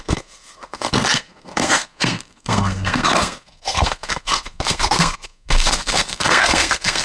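Small cardboard box being opened by hand: the flaps and lid scrape and rustle in irregular bursts, with a few sharp clicks, as a bubble-wrapped lamp is slid out.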